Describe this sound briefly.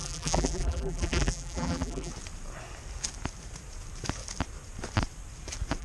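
Footsteps going down a steep bush track under a heavy load, with undergrowth and ferns brushing against clothing.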